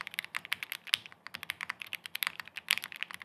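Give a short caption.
Fast, continuous typing on a JRIS65 mechanical keyboard fitted with stock Gateron Vermilion Bird switches, a PC plate, plate and case foam, and PBT keycaps: a dense stream of crisp keystroke clacks.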